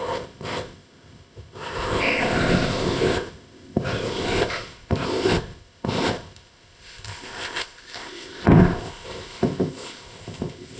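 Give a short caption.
Putty knife scraping Bondo body filler across a wooden cabinet bottom in a run of irregular strokes, a few of them longer.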